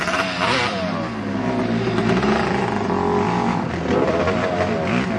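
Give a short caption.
Sport ATV engine revving hard on a hill climb, its pitch swinging up and down repeatedly as the throttle is worked.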